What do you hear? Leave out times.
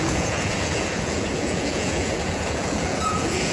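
Freight cars (covered hoppers and tank cars) rolling past on steel wheels, a steady rumble with scattered clicks from the wheels over the rail.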